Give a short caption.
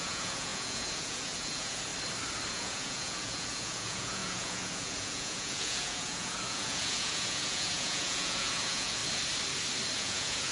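Five-axis CNC router spindle cutting a mold block: a steady machine noise with a faint high whine, growing brighter and easing back several times as the head moves through the cut.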